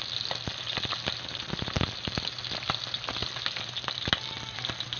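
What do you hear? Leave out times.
Needlefish pieces frying in shallow oil in a metal wok: a steady sizzling hiss with frequent small crackles and pops.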